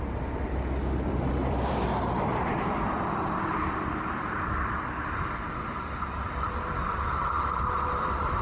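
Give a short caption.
An electric locomotive hauling double-deck passenger coaches approaches and passes close by on an electrified line.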